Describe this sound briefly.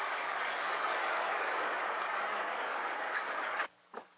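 Old open touring car driving past on an early film soundtrack.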